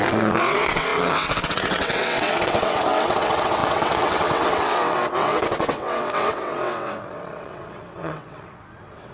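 Audi RS6 C7's twin-turbo V8, running decat downpipes and a Milltek exhaust, accelerating hard from a pull-away: the revs climb steeply right at the start and the engine stays loud for several seconds. Near the middle it lifts off with a burst of sharp exhaust crackles, then the sound fades as the car drives away.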